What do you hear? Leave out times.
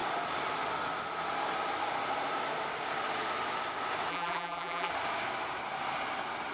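Diesel multiple-unit trains.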